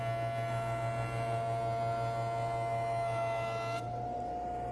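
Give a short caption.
Jointer running with its cutterhead planing the face of a rough board pushed across it: a steady high whine over a low hum, with the noisy rasp of the knives cutting.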